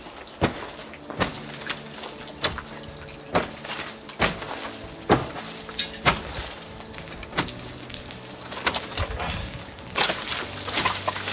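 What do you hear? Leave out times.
A steel bar knocking and prying dried mud-and-straw wall daub and its lath off a timber frame.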